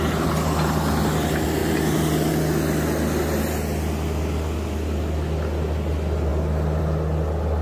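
Diesel engine of a crawler dozer running steadily at a constant speed.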